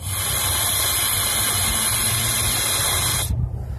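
A hard breath blown through the cut-off barrel of an ink pen into a blind bolt hole, a steady hiss of air that lasts about three seconds and stops abruptly, clearing debris out of the hole.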